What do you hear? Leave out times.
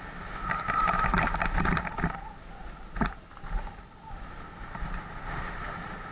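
Downhill mountain bike riding over loose gravel: tyres crunching and the bike rattling and knocking over bumps, with a steady high whirr underneath.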